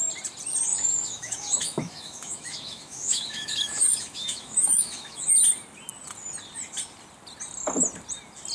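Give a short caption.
Many small songbirds chirping and twittering, a dense stream of short high-pitched calls.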